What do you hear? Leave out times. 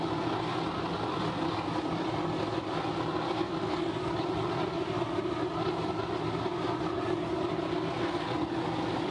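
Waste oil burner running flat out, its flame blasting into a barrel furnace: a loud, steady rushing noise with an even hum underneath.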